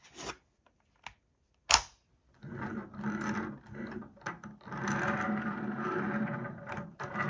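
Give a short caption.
Plastic toy being taken out of its cardboard and plastic packaging: scraping, rustling and a run of sharp clicks and knocks.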